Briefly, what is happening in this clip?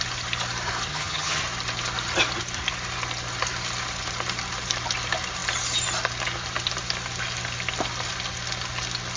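Breaded onion rings deep-frying in oil heated to about 350 °F: a steady sizzle with many small scattered crackles.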